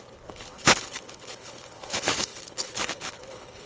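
Handheld radio scanner being worked into a tight-fitting canvas holster with a thick clear plastic front: a single sharp click about a second in, then short scraping and crinkling handling noises.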